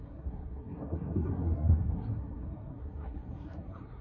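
Low, rough rumble of ice calving from the Hubbard Glacier's face into the sea, swelling to its loudest about two seconds in and then easing off.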